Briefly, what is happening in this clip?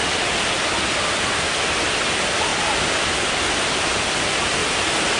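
Waterfall cascading over low tiered rock steps into a pool: a steady, even rush of water.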